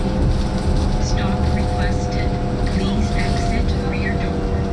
Sound effects > Vehicles
2007 New Flyer D40LFR Transit Bus #1 (MiWay 0729)
I recorded the engine and transmission sounds when riding the Mississauga Transit/MiWay buses. This is a recording of a 2007 New Flyer D40LFR transit bus, equipped with a Cummins ISL I6 diesel engine and Voith D864.5 4-speed automatic transmission. This bus was retired from service in 2025.
transit, flyer, voith, d40lf, engine, truck, mississauga, isl, miway